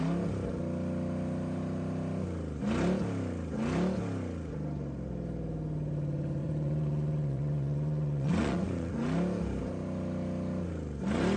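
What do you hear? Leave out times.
Crusader 6.0L LQ4 V8 marine engine, freshly rebuilt and on its test run, idling and blipped up and back down in quick pairs of revs, about seven blips in all. It exhausts through open wet-exhaust hoses that blow out water spray.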